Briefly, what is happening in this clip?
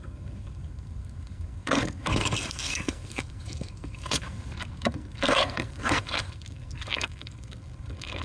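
Handling noises from a cooling-system pressure tester and its hose fitting: scattered clicks and scrapes.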